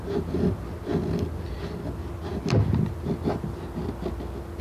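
Battle Horse Knives Tree Frog's Scandi-grind blade carving a feather stick: a run of short scraping strokes as curls are shaved off the wood, with one sharp crack about two and a half seconds in and another near the end.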